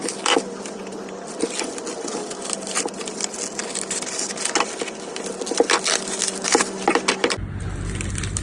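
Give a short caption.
Bubble wrap crinkling and rustling as it is cut open with a utility knife and scissors and pulled off the albums, with many sharp, irregular crackles.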